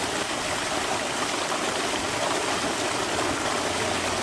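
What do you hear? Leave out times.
Heavy flow of water gushing from a submersible pump's discharge pipe into a concrete channel.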